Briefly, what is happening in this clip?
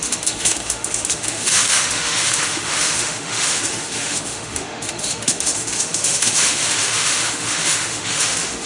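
Hands crushing and crumbling a block of reformed glitter gym chalk: a continuous powdery crunching with many small crisp crackles.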